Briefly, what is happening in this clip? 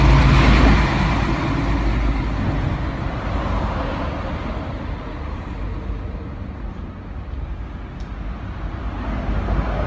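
A bus passing close by.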